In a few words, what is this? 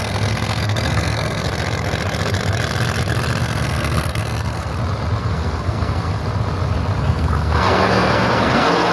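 race car engine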